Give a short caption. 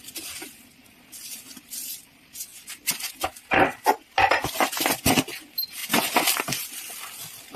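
Kitchen handling sounds: a plastic bag rustling and granulated sugar pouring into a ceramic bowl on a kitchen scale, with sharp clicks and knocks as the bowls are set down and moved.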